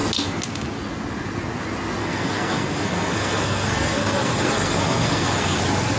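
Compressed air hissing steadily from an air-line chuck into a motorcycle's tubeless tyre through a newly fitted valve, with a low hum underneath that grows slightly louder toward the end.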